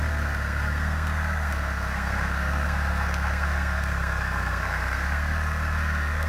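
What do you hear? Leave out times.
Off-road Jeep's engine working at low revs as it crawls up a rock ledge.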